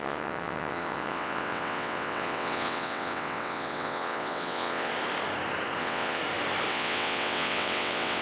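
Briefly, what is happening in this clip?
Homemade hybrid rocket engine firing, with oxygen from a blowtorch line feeding the burning fuel: a loud, steady hissing rush of flame from the nozzle.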